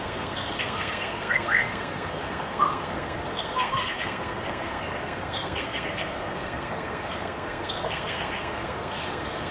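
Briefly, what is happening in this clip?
Outdoor ambience: an insect trilling steadily on one high pitch.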